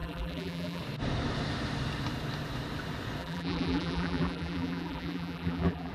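Minced pork and chilies sizzling steadily in a nonstick frying pan while being stirred with a spatula.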